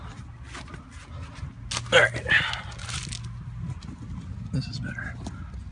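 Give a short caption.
Handling noise from a phone camera being moved about: scattered clicks, rubs and rustles.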